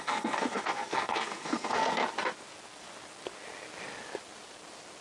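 Quick clicking and rustling of small parts being handled for about two and a half seconds, then quieter with a few faint ticks.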